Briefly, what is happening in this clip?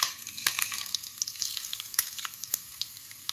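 Whole spices frying in hot oil in a pan.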